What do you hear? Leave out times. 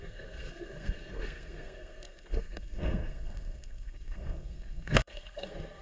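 Muffled underwater water noise from a camera held below a pond's surface: a low gurgling rumble that swells and fades, with a few sharp clicks or knocks.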